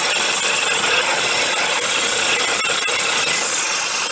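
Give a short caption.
Greenworks 25062 18-inch push reel mower being pushed through grass, its spinning reel blades cutting against the cutter plate.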